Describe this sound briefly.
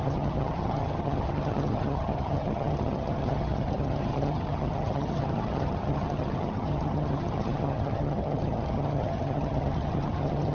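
Steady road noise of a car driving at a constant speed: tyre and engine sound, with no changes or distinct events.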